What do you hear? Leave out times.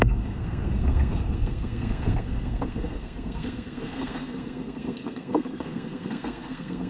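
Kayak paddle dipping and splashing in the water with scattered small knocks.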